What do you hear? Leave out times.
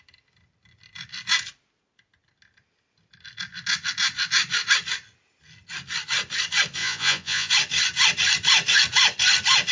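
Hacksaw cutting wire-guide slots into a metal turnbuckle held in a bench vice, in runs of quick back-and-forth strokes.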